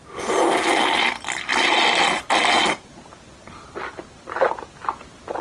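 A boy loudly slurping the leftover milk from a cereal bowl, in three long noisy pulls over about two and a half seconds, followed by a few short, quieter mouth sounds.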